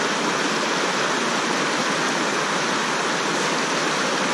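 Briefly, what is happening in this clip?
Shallow river water rushing steadily over a rocky riffle, an even, unbroken rush of moving water close by.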